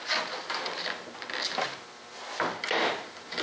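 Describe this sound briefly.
Hand work on an RC model part at a workbench.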